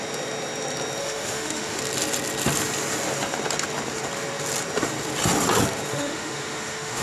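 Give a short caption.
Plastic packaging crinkling and packing material rustling in short bursts as items are handled inside a printer's shipping carton, over a steady background hum.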